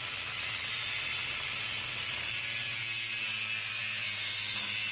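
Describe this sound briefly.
Electric angle grinder running steadily against a piece of aluminum held in a bench vise, grinding the metal to shape a bracket.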